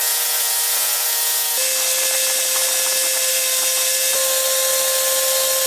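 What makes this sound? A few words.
power tool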